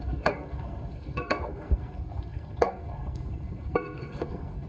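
A metal spoon stirring chicken and potatoes in a metal cooking pot, knocking against the side of the pot four times with a short metallic ring, over a low steady rumble.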